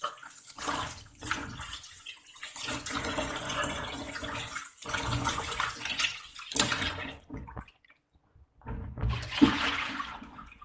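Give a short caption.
Water splashing and running as raw chicken feet are washed by hand in a plastic basin in a stainless steel sink, with scattered knocks of the feet and dishes.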